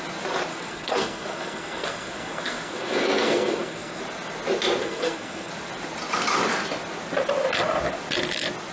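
Handling noise from a handheld camera: scattered soft rustles and light clicks and knocks, with a cluster of sharper clicks near the end.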